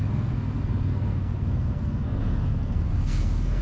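Diesel engine of a heavy lorry running close by, a steady low rumble, with a short hiss of air brakes a little over three seconds in.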